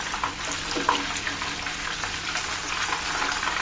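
Hot oil sizzling steadily around breaded chicken cheese balls deep-frying in a pan, with fine crackles through it.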